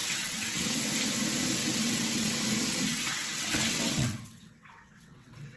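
Bathroom sink tap running steadily into the basin while the face is splashed to rinse off shaving lather between passes; the water cuts off sharply about three and a half seconds in, leaving only faint small sounds.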